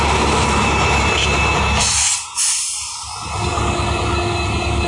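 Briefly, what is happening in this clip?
LHB passenger coaches of an express train passing close by at about 125 km/h: a loud, dense rush of wheels on rail and wind.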